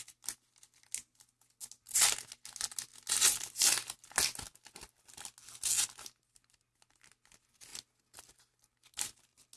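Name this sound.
foil wrapper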